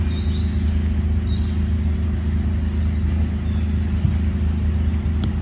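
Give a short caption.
Steady low mechanical rumble with a constant hum, like a running engine, with a few faint, short high chirps here and there.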